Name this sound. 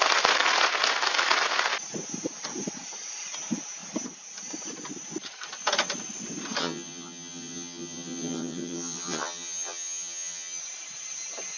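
rain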